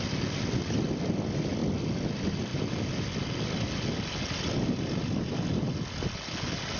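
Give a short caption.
Power drill running steadily, turning a long auger bit down into gravelly volcanic soil.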